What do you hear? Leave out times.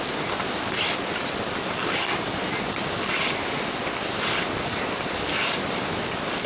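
Hand pad-stitching.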